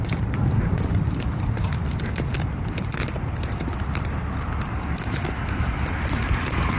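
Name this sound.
dog harness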